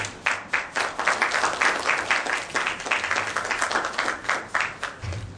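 Audience applauding, a dense run of hand claps that dies away near the end.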